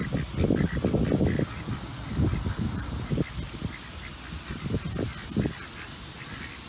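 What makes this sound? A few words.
duck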